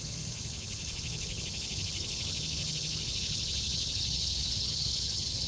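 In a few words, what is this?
insects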